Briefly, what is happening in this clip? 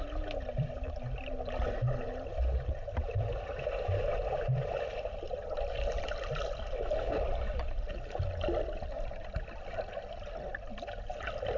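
Muffled underwater sound from a camera held beneath the surface of a swimming pool: water moving and bubbling, with occasional low thumps.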